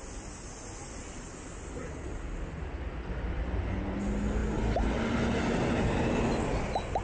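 City bus engines running as a second bus pulls in alongside, the engine noise growing steadily louder from about one and a half seconds in. A sharp short chirp about four and a half seconds in and three quick chirps near the end, likely brake squeal.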